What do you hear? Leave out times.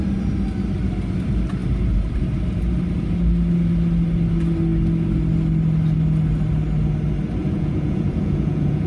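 Cabin noise of a Boeing 737-800 taxiing, its CFM56-7B engines at taxi idle.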